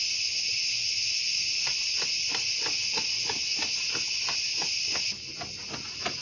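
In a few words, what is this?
cricket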